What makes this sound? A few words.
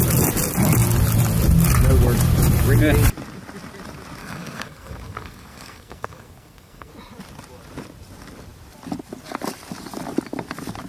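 handling noise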